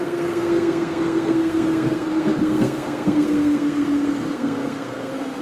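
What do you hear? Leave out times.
Commuter train heard from inside the passenger car.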